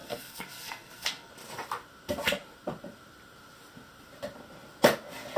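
Cardboard box being handled and opened by hand: scattered rustles, scrapes and light taps as the lid of a white inner box is worked open, with one sharp knock about five seconds in, the loudest sound.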